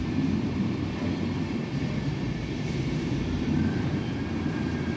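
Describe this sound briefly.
Intercity passenger coaches rolling along the platform track, a steady heavy rumble of the running gear with high wheel squeal coming and going over it.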